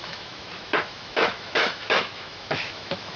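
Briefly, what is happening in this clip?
Hammer striking a wooden block laid on the finger joints of a pine beehive deep box, tapping the joints together.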